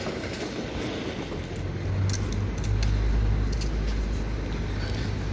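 City street noise, with a low steady engine rumble coming in about one and a half seconds in and holding on.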